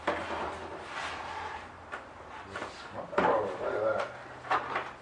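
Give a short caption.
Cardboard packaging being opened and handled: the box's flaps pulled open and folded back.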